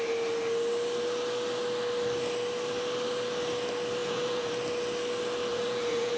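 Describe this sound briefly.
Bissell SpotClean ProHeat portable carpet spot cleaner running, its suction motor a steady whine over a hiss of air drawn through the hand tool as it lifts a stain from the carpet.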